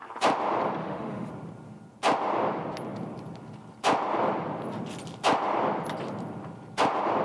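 Five shots from an unsuppressed 16-inch AR-15 in 5.56 fitted with a muzzle brake, fired one at a time about a second and a half to two seconds apart. Each sharp report is followed by a long echo that fades over more than a second.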